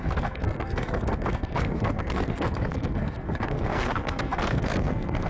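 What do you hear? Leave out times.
Wind buffeting the microphone of a bike-mounted 360 action camera on a moving road bike, over a steady rumble of tyres on the road, with frequent small knocks and rattles.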